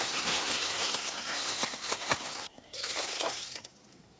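Plastic bag of frozen seafood mix crinkling and rustling as it is handled. The crinkling breaks off sharply about two and a half seconds in, with one shorter rustle before it goes quiet.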